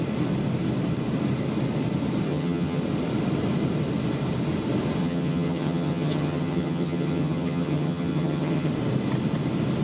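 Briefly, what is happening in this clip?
Steady cabin noise of a Boeing 757 on final approach, airflow and its Rolls-Royce RB211 turbofan engines heard from inside the cabin, with a faint steady whine above the deep rush.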